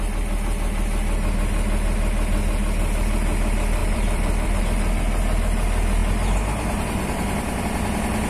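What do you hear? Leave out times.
Mercedes-Benz truck's diesel engine running at a raised idle while it warms up, heard from inside the cab.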